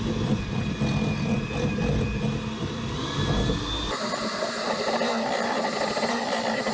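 Handheld electric mixer running, its beaters churning a thick mix of cream cheese, sour cream and mayonnaise in a glass bowl. About halfway through, the deep hum drops away and a higher whirr takes over.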